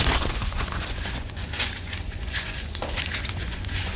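Thin Bible pages being leafed through: paper rustling and flicking, loudest just after the start, then a run of softer page turns.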